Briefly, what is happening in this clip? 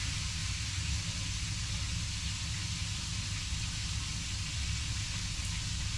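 Steady background hiss with a low hum underneath, and a few faint taps of a knife on a plastic cutting board as raw fish is sliced.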